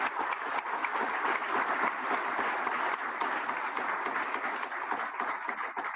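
Audience applauding: many hands clapping at once in a dense, steady patter that dies away near the end.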